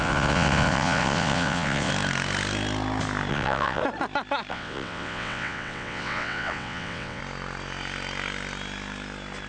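ATV engine running steadily as the quad pulls past and away, its sound slowly fading. A person's voice breaks out briefly about four seconds in.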